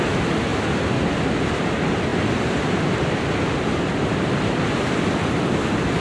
Auf dem Damm des Wasserkraftwerks des Ruhrverbandes. Das Rauschen des Wassers aus den Turbinen.
On the dam of the water power station. The sound of the water coming out of the turbines.
Projekt - Stadtklang//: Hörorte - topographic field recordings and social ambiences
Essen, Germany, 13 April 2014, 10:47